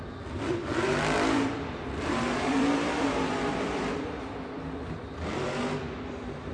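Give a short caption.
Monster truck's supercharged V8 engine revving hard in repeated surges, pitch rising and falling as the truck drives and turns on the arena dirt.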